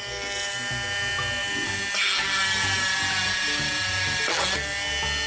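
Slite 12 V mini hand drill running with a steady high-pitched whine while drilling a printed circuit board. Twice, about one and a half seconds in and again about four seconds in, there is a short, louder grinding burst as the bit bites into the board.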